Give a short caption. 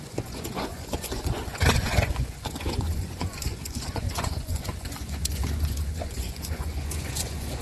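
Horses' hoofbeats on the dirt footing of a show arena as horses move at a slow gait along the rail.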